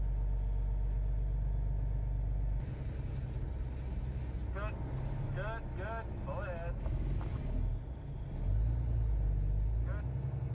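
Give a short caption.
Cummins N14 diesel in a Freightliner Classic truck running at low speed, heard from inside the cab as it waits and creeps up to the scale.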